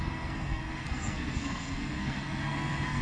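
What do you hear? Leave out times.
Vervaet Hydro Trike self-propelled slurry injector working across a grass field, its diesel engine running steadily under a low rumble.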